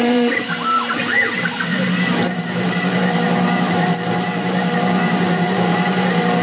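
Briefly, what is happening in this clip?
CNC mill spindle running at 15,000 rpm while a 6 mm four-flute end mill cuts aluminium in a trochoidal pocketing path: a steady whine.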